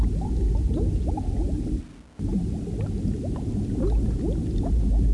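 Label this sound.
water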